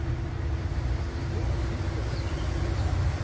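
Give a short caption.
Diesel freight locomotive engines running: a steady deep rumble with a steady hum above it, while birds chirp faintly.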